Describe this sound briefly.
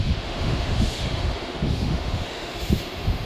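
Siphon-feed paint spray gun hissing as compressed air atomises paint onto the truck cab's panel.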